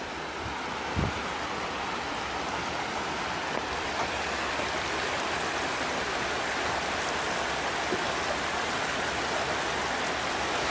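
Muddy floodwater streaming over and between flat rock shelves in a desert wadi, a steady rushing noise that swells slightly.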